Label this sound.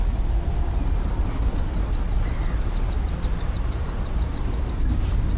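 bird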